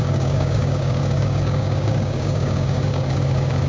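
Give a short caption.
Farm tractor's diesel engine running steadily.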